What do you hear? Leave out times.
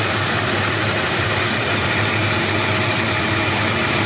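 Semi-automatic light-duty lathe running, its spinning chuck and tool turning a metal part.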